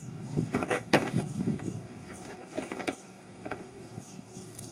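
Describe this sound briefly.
Scattered light clicks and knocks of a wrench tightening the flare nut on the thin copper refrigerant pipe at a split air conditioner's outdoor-unit service valve.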